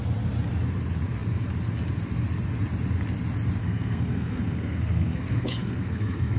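Seasoned top sirloin steak sizzling steadily in hot oil in a cast-iron skillet as it sears. A single sharp click sounds about five and a half seconds in.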